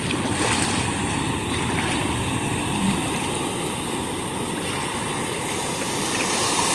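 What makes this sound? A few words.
ocean surf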